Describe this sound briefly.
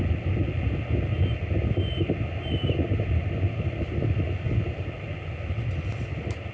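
Low, uneven rumble of wind buffeting the microphone, swelling and easing in gusts.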